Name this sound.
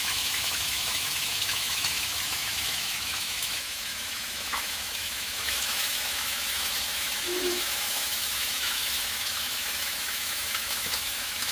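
frying food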